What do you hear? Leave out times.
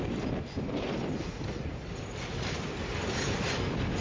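Freight train of grain hopper cars rolling past close by: a steady rumble of steel wheels on the rails, with irregular clicks as the wheels pass over rail joints.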